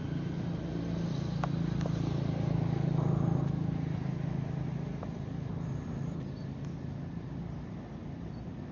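Low hum of a passing motor vehicle's engine, swelling to its loudest about three seconds in and then fading, with a few faint clicks.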